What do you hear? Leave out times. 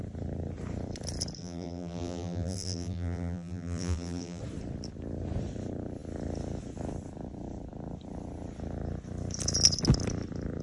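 Half Maine Coon kitten purring steadily as she is petted, with short rustles of fur.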